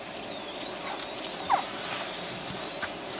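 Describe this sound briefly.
Open-air ambience.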